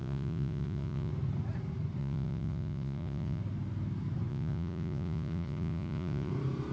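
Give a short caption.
Outdoor bustle with voices and an engine.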